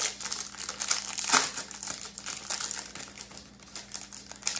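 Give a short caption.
Plastic wrapper of a Panini Prizm football-card hanger pack crinkling as it is torn open and the cards are pulled out.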